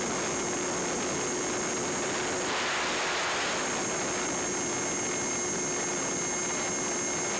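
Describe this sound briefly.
Electric motor and propeller of a Multiplex EasyStar RC plane running at a steady pitch in flight, heard very loud from a camera mounted in the plane's belly. Wind rushes over the microphone in several louder surges.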